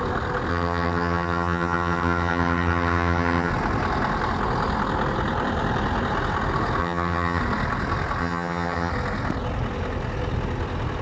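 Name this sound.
truck engine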